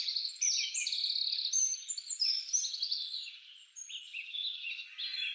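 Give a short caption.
A dense chorus of many birds singing at once: overlapping high chirps, quick whistled glides and fast trills, swelling and fading in loudness.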